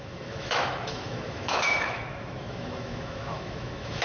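Baseball bat hitting balls off a batting tee: three sharp cracks, about a second in, just under two seconds in and near the end, the last two with a brief ringing ping.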